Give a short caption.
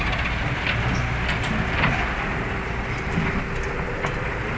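Distant dump truck engine running steadily as the truck climbs a steep dirt road, heard as a low rumble mixed with outdoor air noise.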